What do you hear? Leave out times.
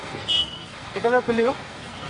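Street traffic background.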